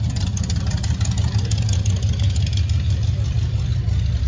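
A car engine idling steadily with a deep, even rumble.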